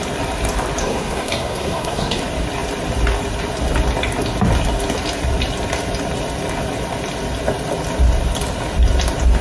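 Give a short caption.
Fish-ball paste cooking in a pot on the stove, a steady hiss with crackles, while a spoon scrapes and clinks as more paste is scooped from the container and dropped in. Sharp clinks stand out a few times over the hiss.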